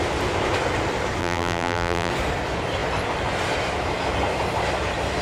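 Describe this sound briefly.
Canadian Pacific double-stack intermodal freight train rolling past, container cars going by one after another. A continuous, steady rumble of steel wheels on the rails.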